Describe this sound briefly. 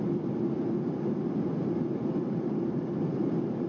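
Cabin noise inside a Boeing 737-700 in flight, heard from a window seat by the wing: the CFM56-7B turbofan engines and the rush of airflow make a constant, loud drone with a steady low hum running through it.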